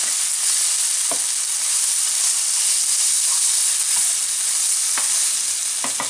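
Beef bolognese sauce with sliced onions sizzling hard in a square copper-coloured frying pan as it cooks down to thicken: a steady, loud hiss. It is stirred with a black utensil, which clicks against the pan a few times, in a quick cluster near the end.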